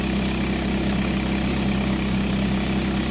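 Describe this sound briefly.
Small diesel engine converted into an air compressor, running steadily at an even speed, with a steady hiss from a vapor-blasting cabinet in use.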